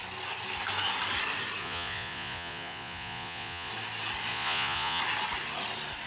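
Hot Wheels electric slot cars whirring around a plastic slot track, their small motors buzzing and rattling in the slots. The sound swells about half a second in and again about four and a half seconds in as the cars pass close.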